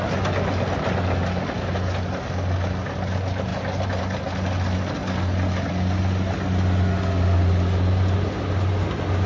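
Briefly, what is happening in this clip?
Kubota rice combine harvester running as it cuts and threshes rice: a steady diesel engine hum with the clatter and rush of the cutting and threshing gear, growing louder as the machine comes close.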